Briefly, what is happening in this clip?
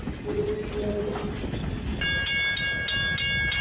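Passenger coaches rumbling past on the rails.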